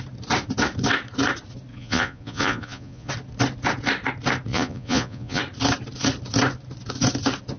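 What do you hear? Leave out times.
Kitchen knife dicing an onion on a wooden chopping board.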